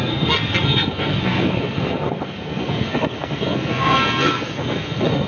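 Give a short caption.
Dense motorbike and scooter traffic.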